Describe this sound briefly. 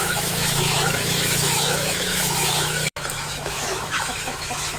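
Milky liquid sizzling and hissing as it is poured into a hot aluminium wok.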